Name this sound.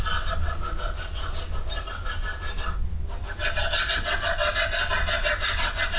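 toothbrush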